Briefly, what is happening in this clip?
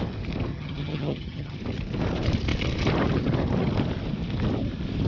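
Wind buffeting the microphone of a mountain bike descending a loose dirt singletrack, over the rumble of the tyres on the dirt, with many short knocks and rattles from the bike over the rough trail.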